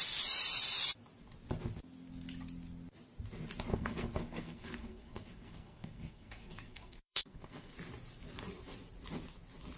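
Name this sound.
aerosol can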